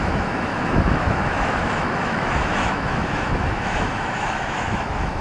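Rough sea surf breaking and washing onto the shore in a steady rush, with wind buffeting the microphone.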